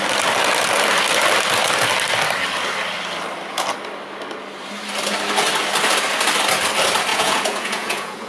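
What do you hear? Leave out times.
Model trains running on a model railway track, wheels clicking quickly over the rail joints.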